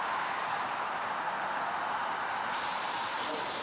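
Bundang Line electric multiple unit moving slowly over the tracks, a loud steady running noise; near three seconds in a brighter hiss sets in on top.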